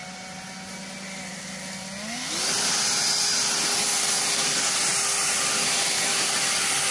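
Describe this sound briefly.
EGO 650 CFM cordless leaf blower running, its brushless fan motor driven by a retrofitted cheap BLDC controller: a steady whine over the rush of air.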